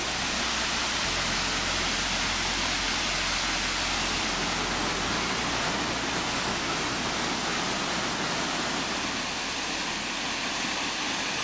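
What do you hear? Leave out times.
Falling water of waterfalls rushing steadily, a loud even hiss of water.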